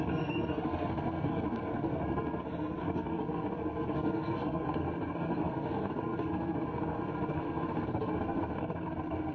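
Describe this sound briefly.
Wood pellet rocket-stove burner running with a steady rumble of combustion and draft.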